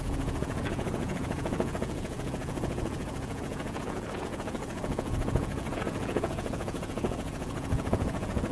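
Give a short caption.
Helicopter in flight heard from aboard: a steady low drone of rotor and engine.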